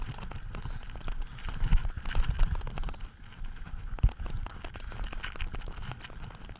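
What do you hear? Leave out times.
Mountain bike rattling and clattering over roots, rocks and dirt on a fast technical trail descent: a continuous run of small knocks and rattles.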